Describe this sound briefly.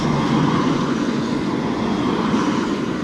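Cars passing close by on a wet road, their tyre noise swelling and fading as each goes by.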